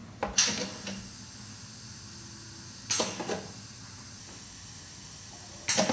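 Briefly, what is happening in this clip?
Pneumatic strikers hammering the ceramic casting shell on a bronze-cast rock, chipping it away at random.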